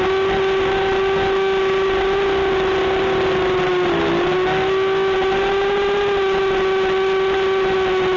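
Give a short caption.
Motors and propellers of a small six-rotor hexacopter, heard from its onboard camera, running with a steady whine.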